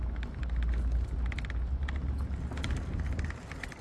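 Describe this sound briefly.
Truck driving slowly.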